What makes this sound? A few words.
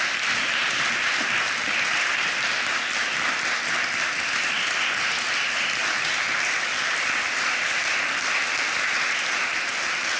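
audience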